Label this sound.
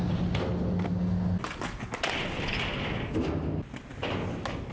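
skateboard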